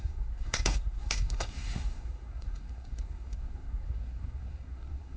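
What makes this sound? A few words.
keyboard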